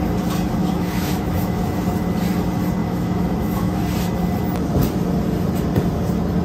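Soft rustling and crinkling of thin buttered phyllo dough as it is rolled up by hand on a bamboo board and then scrunched together, over a steady low hum.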